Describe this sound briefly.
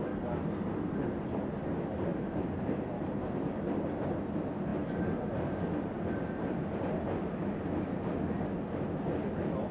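R-68 subway train running at speed on steel track, a loud steady rumble of wheels and running gear heard from inside the front car, with a few sharp clicks along the way.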